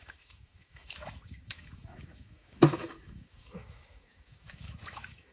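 Sloshing and splashing in shallow pond water, with one sharp thump about two and a half seconds in, over a steady high-pitched chorus of crickets.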